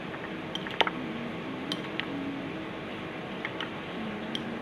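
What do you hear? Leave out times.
Metal fork stirring cauliflower florets in thick batter in a small ceramic bowl: soft squishing with scattered sharp clinks of the fork against the bowl.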